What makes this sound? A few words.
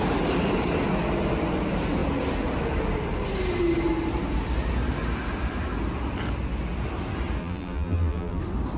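subway train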